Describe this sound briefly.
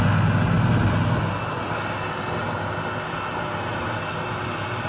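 Heavy diesel engines of a Claas Jaguar 870 forage harvester and a Claas Axion tractor pulling a silage wagon, running steadily under load while chopping and loading grass.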